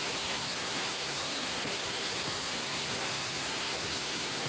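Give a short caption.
Steady rushing of a forest stream and waterfall spilling over boulders.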